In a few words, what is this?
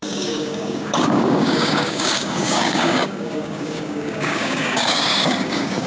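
snowboard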